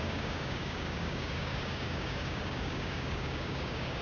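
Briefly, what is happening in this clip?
Gyroplane in flight with its open cockpit: a steady rush of wind over the microphone, with the drone of the pusher engine and propeller underneath.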